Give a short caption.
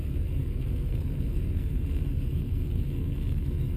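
Car engine idling steadily, a low rumble heard from inside the cabin.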